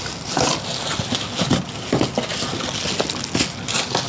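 Packaging rustling and crinkling as a box of sunglasses and their cases is unpacked by hand, with a few sharper clicks and knocks.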